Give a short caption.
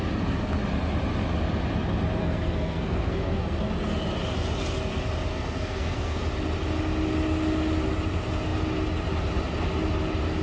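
Kobelco SK380XD excavator working: a steady low diesel drone, with pitched hydraulic whines that come and go as the boom and bucket move.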